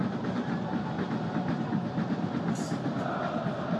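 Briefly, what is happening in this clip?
Football stadium crowd making a steady, dense din throughout.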